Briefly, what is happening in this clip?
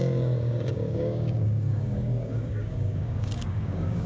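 A car engine revving up and dropping back again and again as it is driven hard through a tight cone course.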